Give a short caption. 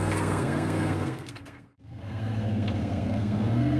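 Dodge Ram 1500 monster truck's Hemi V8 revving repeatedly, loud, its engine note rising and falling with each blip of the throttle.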